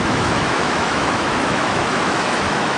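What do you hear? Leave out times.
Wind blowing across an open marsh: a steady rushing hiss.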